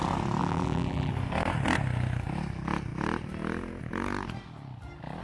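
Dirt bike engine revving as the rider accelerates around a dirt track, the revs surging several times.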